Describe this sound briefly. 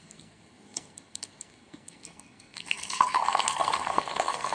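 Tea poured from a metal teapot into a glass: two long splashing pours with a short pause between them.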